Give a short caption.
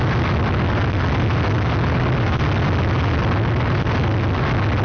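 Harsh noise wall from a cassette: a dense, unchanging wall of distorted noise with a heavy low rumble, at one steady level throughout.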